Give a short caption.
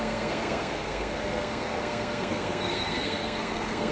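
PVC blown-film extrusion machine running: a steady whirring machine noise with a constant low hum.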